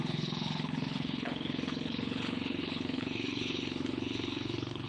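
Small motorcycle engine running steadily, its pitch and loudness swelling a little around one to two seconds in and easing off afterward.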